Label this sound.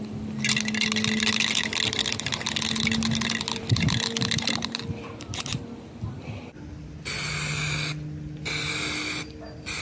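spray can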